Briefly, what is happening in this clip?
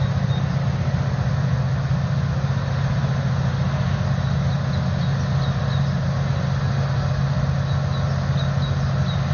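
Tractor engine idling, a steady low hum that does not change. Faint short high chirps repeat over it.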